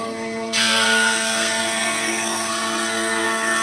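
Thickness planer running with a steady hum; under a second in, a strip of wood reaches the cutterhead and a louder, steady hiss of planing starts and continues over the hum.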